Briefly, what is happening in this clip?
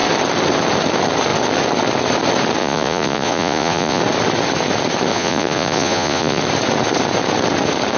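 Heavy rain falling steadily on a paved lane, walls and trees: a dense, even patter without a break.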